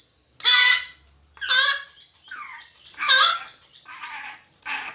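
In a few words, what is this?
parrot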